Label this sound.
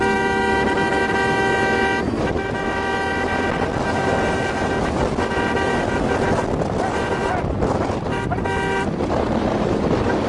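car horn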